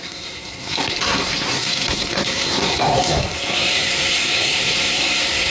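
Novatec D792SB rear hub freewheeling with the wheel turning on a bike stand: a few handling clicks, then about halfway in a soft, even, fast buzz of the freehub pawls sets in. The buzz is muted, which the owner puts down to the heavy grease packed inside the freehub body.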